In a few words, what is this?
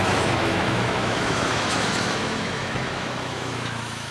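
traffic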